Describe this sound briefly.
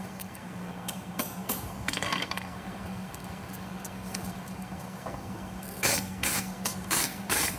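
Light metal clinks as a pair of mild-steel hot fitting tongs is handled at the anvil, over a steady low hum.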